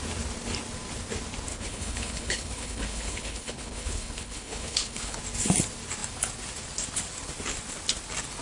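A kitten chewing pieces of raw cucumber: a scatter of small, irregular crisp clicks and crunches.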